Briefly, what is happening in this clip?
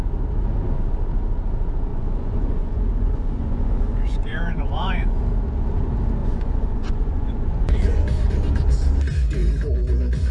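Steady low rumble of road and engine noise inside a moving car's cabin.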